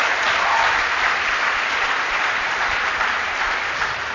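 Audience applauding, steady, easing slightly near the end.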